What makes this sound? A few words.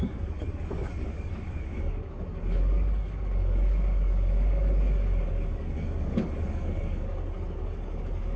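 truck engine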